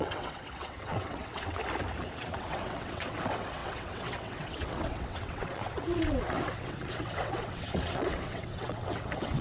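Water splashing and lapping around a small boat, with scattered small knocks and clicks; a brief falling whine about five and a half seconds in.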